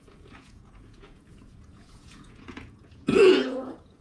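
A man gives one harsh cough, clearing his throat, about three seconds in, his throat burning from superhot chili peanut brittle.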